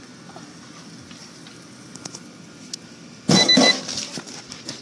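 Battery of an NJoy OneJoy disposable e-cigarette venting explosively inside a toaster oven under broiler heat at about 300 degrees. It gives two sharp pops about a third of a second apart, with a brief hissing rush as it flares into flame, after a few faint ticks.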